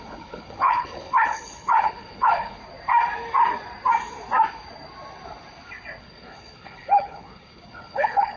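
Hunting dog barking in the forest, a quick run of barks about two a second, then a few scattered fainter ones and another cluster near the end.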